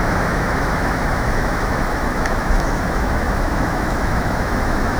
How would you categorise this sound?
Soundscapes > Nature